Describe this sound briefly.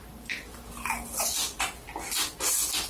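A person chewing and crunching raw salad vegetables close to the microphone, with irregular crisp crunches.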